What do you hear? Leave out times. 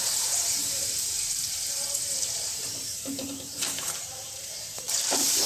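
Hot oil sizzling as puris deep-fry in a kadai.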